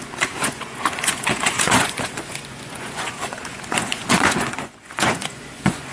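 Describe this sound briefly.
Handling noise: rustling, light knocks and a hand brushing over cardboard firework boxes.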